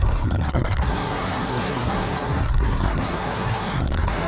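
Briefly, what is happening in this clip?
Wind buffeting the microphone outdoors: a steady low rumble with hiss that swells and eases, with no clear single event.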